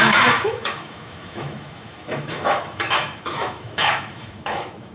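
Metal slotted ladle stirring and scraping softened tomatoes around a kadai, a series of short scrapes, after a louder clatter right at the start.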